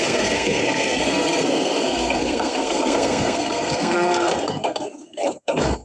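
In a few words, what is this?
gate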